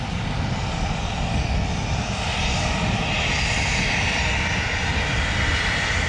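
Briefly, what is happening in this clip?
Jet engines of a Dassault Falcon 2000EX business jet taxiing past.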